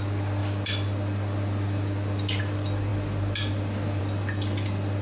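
Amaretto liqueur poured from a small glass onto a metal tablespoon and dripping into a jug of coffee: a few faint drips and light clicks of spoon against glass, the clearest about three and a half seconds in, over a steady low hum.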